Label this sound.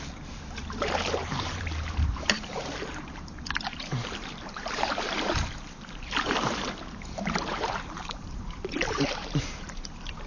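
paddle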